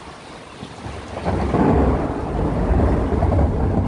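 Thunder rumbling over steady rain: the deep rumble swells about a second in, is loudest a moment later, and keeps rolling.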